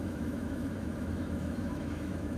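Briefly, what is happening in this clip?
Steady rushing background din of a busy restaurant, with faint voices in it.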